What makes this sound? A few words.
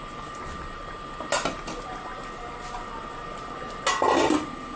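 pot lid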